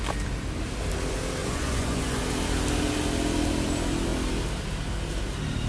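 A motor vehicle passing, heard as a steady low rumble with an engine hum that swells about half a second in and fades out before the end.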